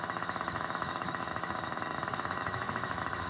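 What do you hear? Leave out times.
Loud, steady running of construction machinery with a rapid hammering beat, heard throughout, with a few dull knocks at times.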